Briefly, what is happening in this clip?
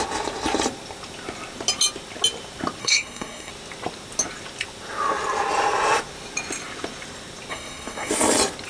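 A metal fork clinking and scraping against a frying pan while someone eats from it.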